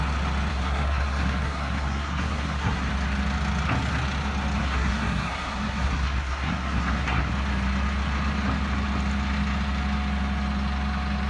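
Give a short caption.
Diesel engines of a wheeled excavator and a farm tractor running steadily, a low engine hum throughout, with a few sharp knocks from the work.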